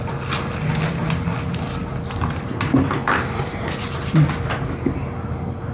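A person eating crackers in a hurry: chewing and mouth noises, with a few short sharp crunches or smacks about two and a half, three and four seconds in.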